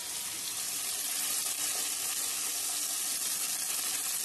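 Hilsa fish pieces frying in mustard oil in an aluminium kadai, a steady sizzle, the fish just turned to fry the second side.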